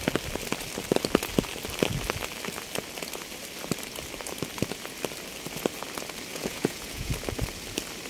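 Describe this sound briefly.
Steady rain falling, with many separate raindrop impacts.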